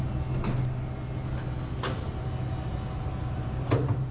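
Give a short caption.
Rollback tow truck running steadily with a low hum while a car is drawn up onto its tilted bed and strapped down, with scattered metal clanks and knocks.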